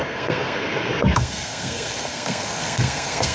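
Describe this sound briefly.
A hammer striking a chisel against a fibreglass boat hull, chipping out damaged material.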